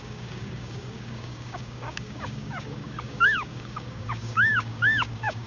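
Three-day-old boxer puppies squeaking and whimpering: a few faint squeaks, then about four short, high cries in the second half, each rising and falling in pitch.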